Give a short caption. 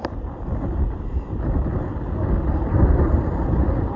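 Wind buffeting the microphone.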